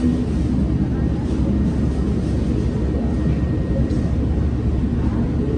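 Steady low background rumble with a faint, thin high tone running through it: the even room noise of a shop.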